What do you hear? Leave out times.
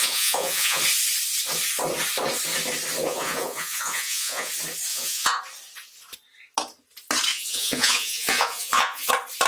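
A tomato-and-onion curry base frying in oil in a pot with a steady sizzle.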